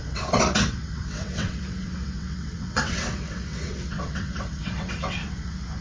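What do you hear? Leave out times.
A few scattered clinks and clatters of dishes and utensils being handled in a kitchen.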